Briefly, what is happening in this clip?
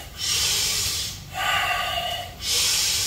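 A person breathing deeply and rhythmically through a qigong breathing exercise.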